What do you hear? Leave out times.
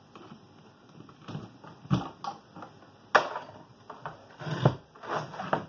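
Tools and parts being handled on a wooden workbench: scattered clicks, knocks and rustles.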